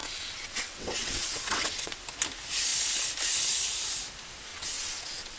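Paper pages of a hardcover picture book turned and smoothed flat by hand: a hissing swish of paper about three seconds in, lasting more than a second, with small taps and rubs of fingers on paper before it.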